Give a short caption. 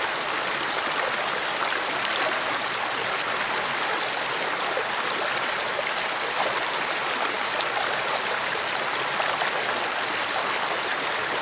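Fast-flowing creek water rushing over rocks: a steady, even rush with no breaks.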